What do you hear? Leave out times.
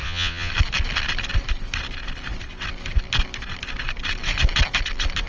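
Mountain bike (Specialized Rockhopper 29er) rolling down a dirt track: tyres crunching and scraping over dirt and loose grit, with irregular low thumps and knocks as the bike runs over bumps, heard from a chest-mounted camera.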